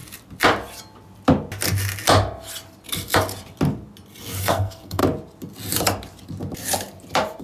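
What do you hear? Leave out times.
Kitchen work sounds: dishes and utensils clinking and knocking.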